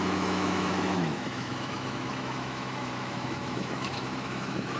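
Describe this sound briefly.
Diesel engine of a CAT 312 excavator running steadily.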